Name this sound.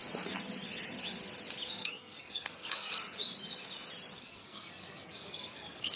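fishing tackle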